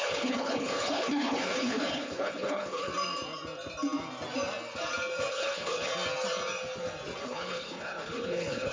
Soundscapes > Other
surva dancing aggressive
Stereo field recording from the famous Surva folk festival in Pernik, Bulgaria. Captures the rhythmic sounds of Survakari (masked dancers) performing a traditional Bulgarian horo dance. The recording features jingling bells, footsteps, crowd ambience, and the deep, resonant beat of the tupan (a large traditional bass drum). A vibrant and energetic example of Bulgaria’s intangible cultural heritage.
surva, dancing, folk, bells